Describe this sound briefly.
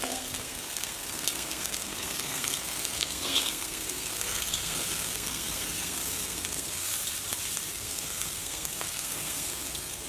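Food frying in hot oil, a steady sizzle with scattered clicks and scrapes of a stirring utensil.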